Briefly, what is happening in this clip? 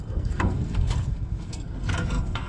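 Irregular clicks and knocks of metal tools and parts being handled while rubber mounting grommets and bushings are fitted to a refrigeration compressor, over a low steady hum.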